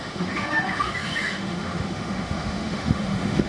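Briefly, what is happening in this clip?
GWR Castle-class 4-6-0 steam locomotive Pendennis Castle running tender-first past at low speed, its sound growing louder as it draws close.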